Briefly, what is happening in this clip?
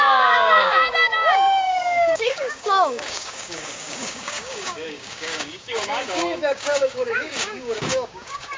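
Consumer fireworks going off.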